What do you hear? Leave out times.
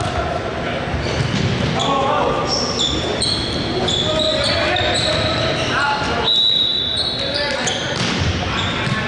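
Indoor volleyball in a large, echoing gym hall: players' voices calling out.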